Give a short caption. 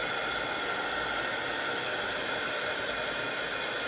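Handheld craft heat gun running steadily, a rush of air with a steady whine in its fan, drying freshly applied paint.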